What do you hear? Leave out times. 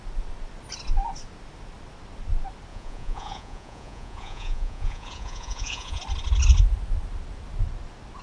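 Wild birds calling in short, scattered calls and chirps.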